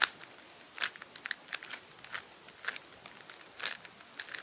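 Plastic Rubik's-type puzzle cube being turned quickly by hand: irregular sharp clicks and clacks as its layers snap round, a few each second.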